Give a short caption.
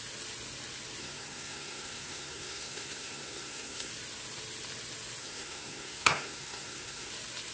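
Minced garlic and ginger sizzling steadily in hot oil in a wok, sautéing until slightly brown. A few short knocks break in.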